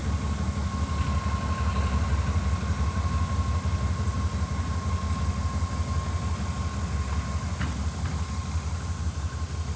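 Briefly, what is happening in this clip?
Diesel locomotive engine running steadily as it hauls a tank car past, slowly growing fainter as it moves away.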